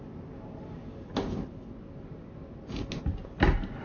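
A few short knocks and bumps of things being handled on a tabletop, one about one and a half seconds in and a quick cluster near the end, the last the loudest.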